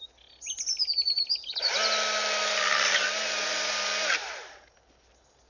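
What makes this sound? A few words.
chainsaw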